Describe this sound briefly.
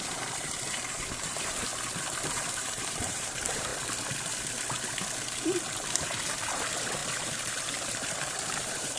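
A jet of water arcing from a spout into a swimming pool, splashing and trickling steadily onto the surface.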